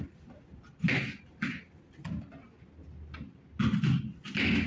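Kitchen knife cutting through whole apples and striking a plastic cutting board: a series of short, crisp cuts and taps at irregular intervals, the loudest near the end.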